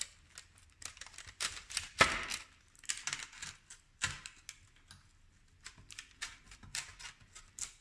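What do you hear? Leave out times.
Pizza cutter wheel rolling through a crisp-baked Flammkuchen crust on baking paper.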